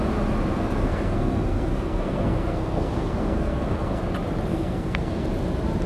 Santiago, Santiago Metropolitan Region, Chile - Sweaty Feet During Rush Hour
In the Santa Ana Metro Station in Santiago, people walk fast to get their trains. It is summertime so many people wear flip flops and some of them sounds sweaty...
Región Metropolitana, Chile, 12 January 2017, 19:00